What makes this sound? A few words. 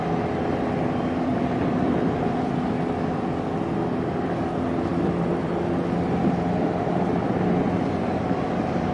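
boat engine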